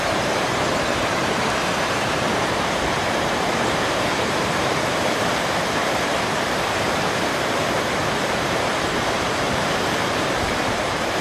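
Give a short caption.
Steady rushing of a mountain stream tumbling in small cascades over granite boulders.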